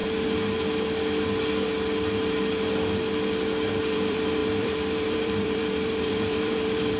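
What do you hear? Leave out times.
Santoker R6 drum coffee roaster running with a steady hum, with the beans crackling densely through it like burning firewood.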